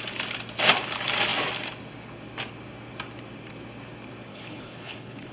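Plastic bag of flour tortillas crinkling as it is handled, for about two seconds, then only a few faint soft taps as the tortillas are handled.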